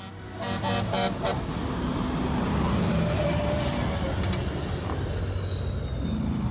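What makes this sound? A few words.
truck horn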